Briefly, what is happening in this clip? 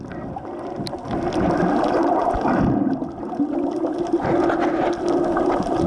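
Muffled underwater sound picked up by a submerged camera.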